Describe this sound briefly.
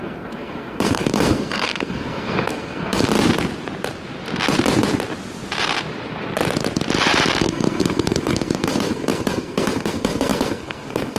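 Multi-shot firework cake of assorted calibres (159 shots) firing: an irregular, rapid string of shots and aerial burst reports.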